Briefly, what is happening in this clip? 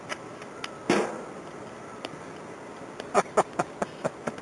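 Hockey stick striking a ball on asphalt.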